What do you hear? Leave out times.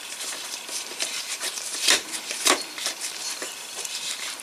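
Small hand screwdriver turning a tiny screw into a model car's engine-bay side panel: faint scraping and handling noise.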